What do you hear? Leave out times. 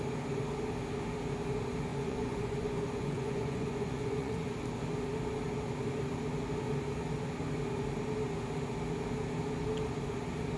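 Steady machine hum, like a running air conditioner or kitchen appliance, with a held low tone and even noise beneath it.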